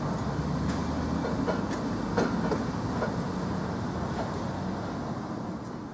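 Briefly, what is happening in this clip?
Beyer Peacock 0-6-0 tank steam locomotive standing with steam hissing from low down by its wheels, with a few sharp metallic clinks at uneven intervals.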